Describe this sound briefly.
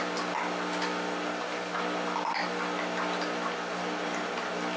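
A steady low hum with a few short clicks over it.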